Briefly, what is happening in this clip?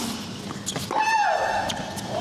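Tennis rally.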